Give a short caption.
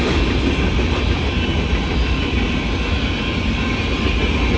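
Freight train of covered hopper grain cars rolling past: a steady rumble of steel wheels on the rails, with the clickety-clack of the wheels over the track.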